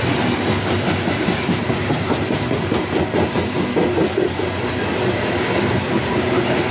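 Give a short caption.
Loaded Norfolk Southern coal hopper cars rolling past at speed: a steady rumble of steel wheels on the rails, with a rhythmic clickety-clack as the wheels pass over the rail joints.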